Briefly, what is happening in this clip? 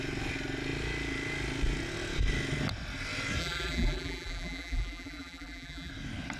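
Enduro dirt bike engines running on a rough trail: the near bike's engine hums steadily at low speed.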